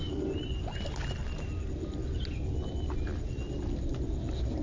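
A bird chirping in short, high notes about every half second, with a couple of sharp clicks.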